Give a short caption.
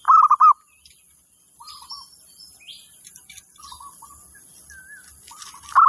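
Zebra dove (perkutut) calling.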